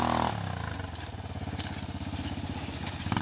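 A quad ATV's engine revving as the quad pulls away, easing off in the middle and revving up again near the end.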